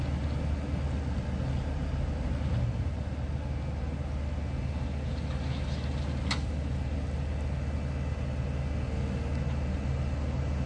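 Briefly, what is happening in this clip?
Steady low rumble of heavy diesel vehicle engines running.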